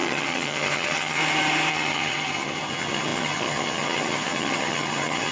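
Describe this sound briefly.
Electric countertop blender pureeing chunks of overripe pineapple.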